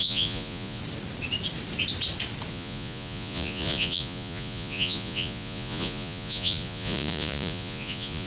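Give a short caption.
Small bird chirping in repeated short bursts of high notes throughout. Wing flaps of a sparrowhawk hopping between its perch and the glove.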